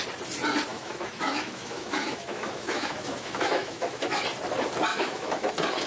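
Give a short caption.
Irregular metallic clattering and knocking from pigs moving inside an aluminium livestock trailer, mixed with the pigs' own noises.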